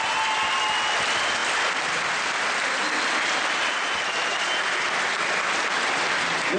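Crowd applauding steadily, with a few shouts over the clapping. About six and a half seconds in, a strong pitched sound comes in over the applause.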